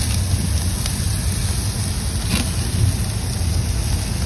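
Chicken thighs sizzling on a gas barbecue grill: a steady hiss with a couple of sharp pops, over a low rumble.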